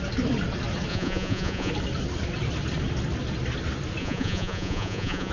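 Steady background of running, trickling water with a few faint drips or ticks.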